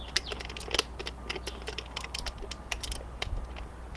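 Thin plastic wrap being peeled off the top of a new oil filter by hand, crinkling in small irregular clicks and crackles.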